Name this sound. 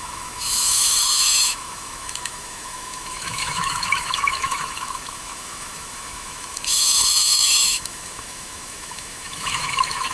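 scuba regulator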